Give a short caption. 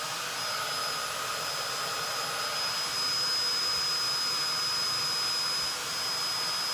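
Dell PowerEdge M1000E blade chassis fans spinning up at power-on from scratch.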